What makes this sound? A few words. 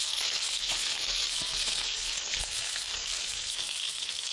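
rain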